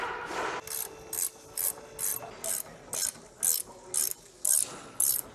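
Hand ratchet wrench tightening the nut on a front anti-roll bar link. It gives short bursts of ratcheting clicks, about two a second and some ten in all, as the handle swings back between strokes.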